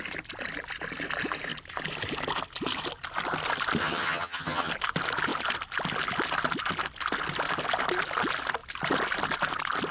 cwônat - Cornimont, France
cwônat // goulot de fontaine